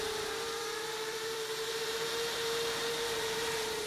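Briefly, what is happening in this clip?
Brushless motors and 5-inch propellers of an FPV quadcopter, heard through its onboard camera: a steady high whine.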